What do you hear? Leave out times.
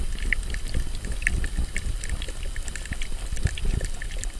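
Water sound heard underwater over a shallow coral reef.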